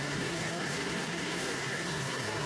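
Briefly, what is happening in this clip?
Homemade electric outboard, a permanent-magnet DC motor driving the leg and propeller of an old Suzuki 5 hp outboard, running under power in a water-filled test bin. A steady motor whine sits over the rush of churning, splashing water.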